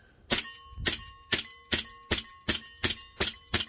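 .177 John Wayne commemorative 1911 BB pistol fired rapidly, about nine shots at roughly two a second, starting about half a second in. Each shot is followed by the steel stop-sign target ringing, a steady ring that carries on between shots.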